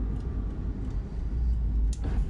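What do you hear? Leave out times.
Road and engine noise inside a moving vehicle's cabin.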